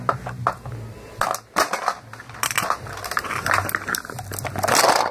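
Plastic toy figures being handled: scattered clicks and knocks as they are moved and bumped together, with a louder rustling scrape about four and a half seconds in as the large Buzz Lightyear figure is pushed past over the carpet.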